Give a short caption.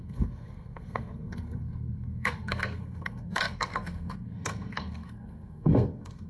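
Scattered small metal clicks and clinks of a wrench working the bar nuts off a Stihl chainsaw's side cover.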